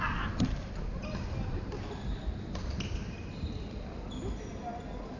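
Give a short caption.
Badminton games echoing in a large hall with a wooden floor: sharp racket-on-shuttlecock hits, short high-pitched squeaks of court shoes on the boards, and scattered thuds of footsteps, over the murmur of players' voices.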